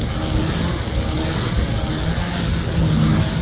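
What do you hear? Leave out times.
Electric hand blender running steadily in a pot, puréeing a thick mixture. Its steady whirring hiss holds at an even level.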